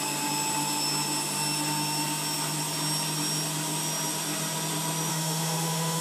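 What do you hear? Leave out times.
Bosch WFF2000 front-loading washing machine in its final spin.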